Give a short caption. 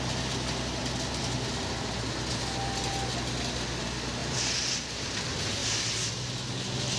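JCB 3DX backhoe loaders' diesel engines running steadily under load, with a hiss of crushed stone that comes and goes as the front bucket pushes through the gravel pile.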